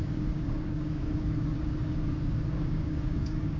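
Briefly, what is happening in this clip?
Cabin noise of a Boeing 787-9 taxiing: a steady low rumble from the engines at taxi power and the rolling airframe, with a steady hum running through it and a few faint clicks.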